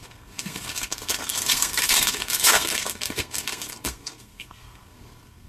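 A foil trading-card pack wrapper being torn open and crinkled by hand, loudest about one and a half to two and a half seconds in and dying away before the end.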